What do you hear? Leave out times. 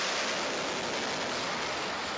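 Jet-powered drag truck's jet engine at full power as the truck runs down the drag strip.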